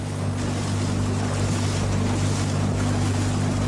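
Small outboard motor on an aluminium coaching boat running at a steady low speed, a constant hum over a steady hiss of water and wind.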